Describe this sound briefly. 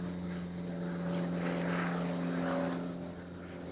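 A distant engine droning.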